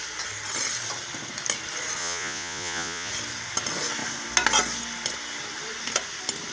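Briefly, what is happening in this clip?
Sliced onions sizzling in hot oil in a metal pan.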